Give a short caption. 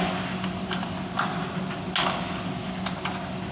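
A handful of sharp, irregularly spaced clicks and taps.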